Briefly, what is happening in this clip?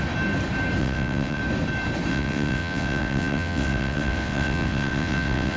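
Freight cars of a passing train rolling steadily over the rails with a continuous low rumble of wheels. Over it the grade-crossing bell gives a steady high ringing tone.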